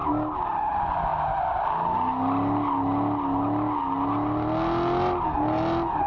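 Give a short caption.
Dodge Challenger SRT8's HEMI V8 revving up and dropping back again and again while drifting, with the tyres squealing steadily under it.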